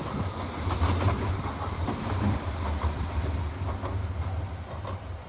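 CAF Urbos 100 light rail vehicle passing close by and moving off: a steady low rumble of the running gear with scattered clicks and clacks of the wheels on the track, easing a little near the end.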